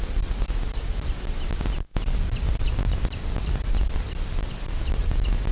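Booted eagle calling: a quick series of about a dozen short, high, down-slurred notes, about four a second, starting about halfway through, likely the nestling begging while it is being fed. Under it runs a low steady rumble, with a brief dropout of all sound a little before the calls begin.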